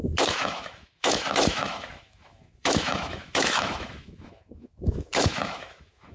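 AR-15 rifle fitted with a 7.62x39 upper firing five single shots at uneven intervals, each crack followed by a short echo.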